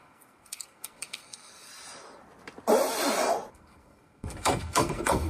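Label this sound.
hammer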